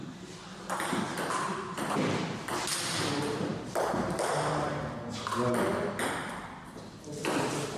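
Celluloid or plastic table tennis ball clicking off the paddles and the table in a rally, a quick irregular series of sharp knocks. Voices can be heard in the background.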